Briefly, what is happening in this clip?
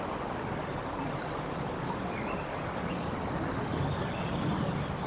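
Steady outdoor background hiss with scattered short, faint chirps of small birds.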